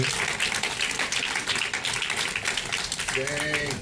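Congregation clapping: a dense patter of many hand claps, with a brief voice near the end.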